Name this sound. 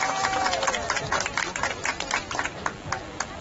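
clicking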